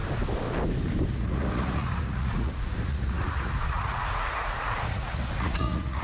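Wind buffeting the microphone of a moving skier, a heavy low rumble, with the hiss of skis scraping over snow swelling and fading. A brief high-pitched note sounds just before the end.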